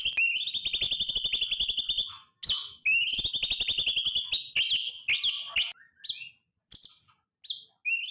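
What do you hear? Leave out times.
White-rumped shama singing loudly: long runs of rapid, stuttering repeated notes, broken by a few short pauses.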